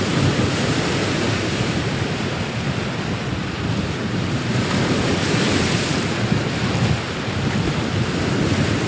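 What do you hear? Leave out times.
Heavy ocean surf.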